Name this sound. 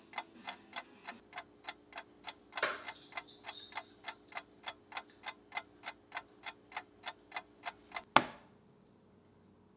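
clock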